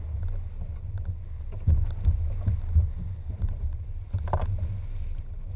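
Outboard-powered boat running through choppy sea: a steady low rumble of motor and wind on the boat-mounted microphone, with thumps as the hull hits waves, the sharpest about one and a half and two and a half seconds in. A brief creak comes a little past the middle.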